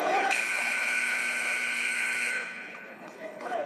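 Scoreboard buzzer at a wrestling match sounding one steady blast of about two seconds, the signal that a period has ended.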